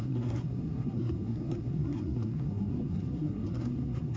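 Steady low roar inside the cabin of a Boeing 777-300ER in flight: its GE90 engines and the rush of air along the fuselage.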